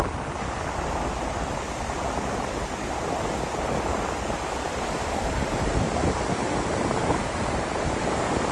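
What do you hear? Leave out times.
Surf washing onto the beach, with wind buffeting the microphone.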